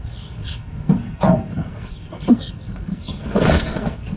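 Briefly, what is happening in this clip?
Channel-lock pliers working a tractor's brake-shoe pin: a few scattered metallic clicks and knocks as the pin is wiggled out.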